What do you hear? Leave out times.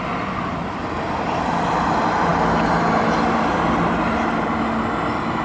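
Boeing 767-400ER jet on approach flying past overhead.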